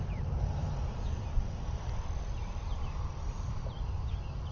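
Wind buffeting the microphone in uneven gusts, with birds chirping in short rising and falling notes that come more often near the end.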